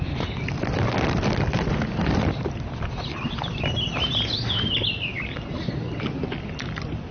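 A songbird sings a twittering run of chirps for a couple of seconds in the middle, after bursts of rustling noise near the start. A single sharp click comes near the end.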